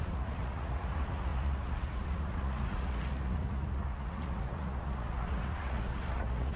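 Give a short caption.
Jeep Wrangler TJ engine running on a wet dirt trail.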